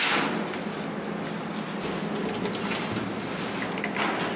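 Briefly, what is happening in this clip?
Knocks and clatter from a hand working on a fan coil unit's spring hanger isolator on its threaded rod, over a steady low hum.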